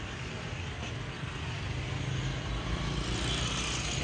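Street traffic noise from a busy market road: a steady rumble of passing motorcycle and vehicle engines, with an abrupt change just before the end.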